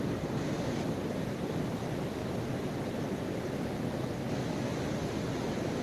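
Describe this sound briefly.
Lidder river's fast white-water rapids rushing over rocks: a steady, dense rush of water with no let-up.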